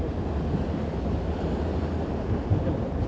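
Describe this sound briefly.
Wind buffeting the microphone over sea water washing around a small boat, with a steady low rumble underneath.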